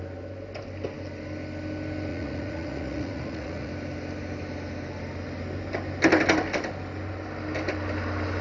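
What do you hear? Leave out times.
Caterpillar 302.5C mini excavator's diesel engine running steadily while it digs sand with its bucket, the engine and hydraulics humming throughout.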